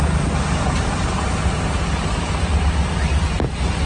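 One sharp bang from a firework shell bursting, about three and a half seconds in, over a steady low rumble.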